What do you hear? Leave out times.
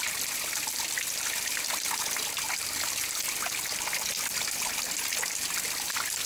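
Water trickling in thin streams off the leaf tips of a copper lily water feature and splashing onto stone slabs: a steady trickle dotted with many small drip splashes.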